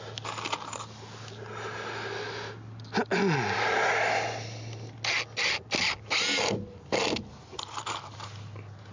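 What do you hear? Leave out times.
Cordless drill driving screws into plywood sheathing.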